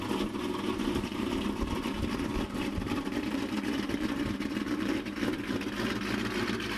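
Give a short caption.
Supercharged 4.6-litre V8 of a 2003–04 Ford Mustang SVT Cobra idling steadily through its exhaust.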